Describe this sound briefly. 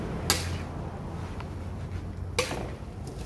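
Metal spatula scraping and clacking against a wok while stir-frying squid and basil leaves.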